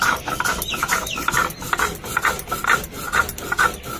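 A stone roller rubbed back and forth on a stone grinding slab (shil-nora), grinding soaked poppy seeds and melon seeds into a paste. It makes a rhythmic grating scrape, about two strokes a second.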